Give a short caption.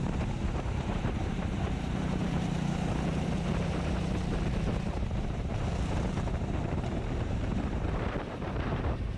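Racing kart's engine running hard at high revs, heard from the driver's seat, with wind noise on the microphone.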